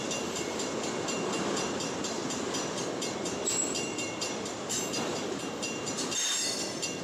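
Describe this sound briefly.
Autorack freight cars rolling past close by: a steady rumble of steel wheels on rail with high-pitched wheel squeal.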